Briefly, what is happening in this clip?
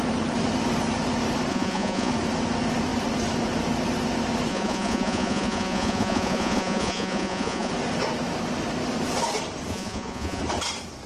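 Drilling rig floor machinery running during a drill-pipe connection.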